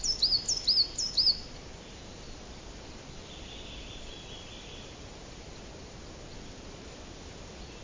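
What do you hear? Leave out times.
A small woodland stream running steadily.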